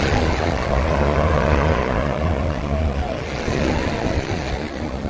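Small waves washing over a rocky shoreline, a steady surf hiss, with wind buffeting the microphone as a low rumble.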